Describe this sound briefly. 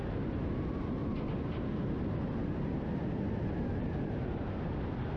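Steady, loud rush of airflow and jet-engine noise picked up by a camera on the outside of a Su-25 attack aircraft's fuselage in low, fast flight.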